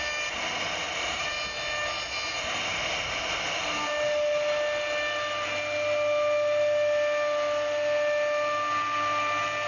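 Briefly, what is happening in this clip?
CNC router spindle whining at a steady pitch as the bit cuts into a wooden door panel, over the hiss of cutting.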